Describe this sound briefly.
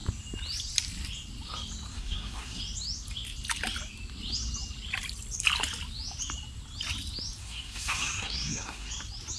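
Several birds chirping and calling in the forest canopy: a steady scatter of short, high sweeping calls.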